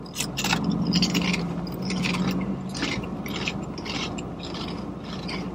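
People chewing crunchy ghost pepper chips: an irregular run of crisp crunches starting about half a second in, over a low steady hum.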